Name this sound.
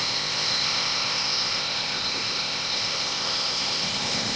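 belt grinder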